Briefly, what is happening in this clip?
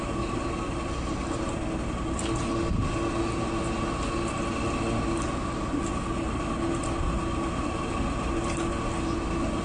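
Steady machine hum with a few held tones, with faint chewing clicks of people eating fried breaded chicken.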